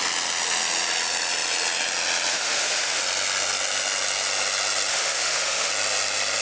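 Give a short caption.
John Deere pulling tractor's diesel engine at full throttle under load, dragging the sled, its pitch sinking slowly as the engine lugs down.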